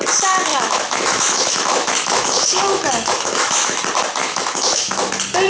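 Indistinct voices over fast, irregular tapping and clicking that starts abruptly just after the beginning, with a louder voice near the end.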